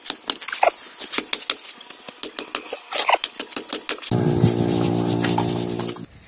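A machete blade chopping a singed pig's trotter on a wooden chopping block: a quick series of sharp knocks, a few a second, as it cuts through bone and meat. About four seconds in, a steady low hum takes over for some two seconds.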